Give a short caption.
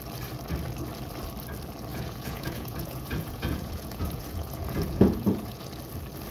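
Elbow macaroni and ground meat simmering in their sauce in a pan, bubbling steadily with irregular small pops, and now and then a louder pop.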